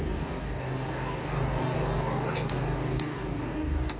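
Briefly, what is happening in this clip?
Steady low background rumble with a hum, and a few sharp computer-mouse clicks as text is selected and reformatted.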